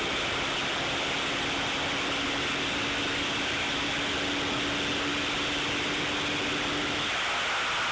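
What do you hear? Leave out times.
Dodge Ram's 5.9 L Cummins turbodiesel running loud under load on a chassis dyno.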